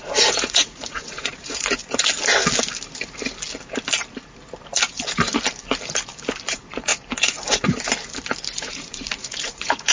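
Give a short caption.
Close-miked eating: wet chewing and lip smacks in quick, irregular clicks.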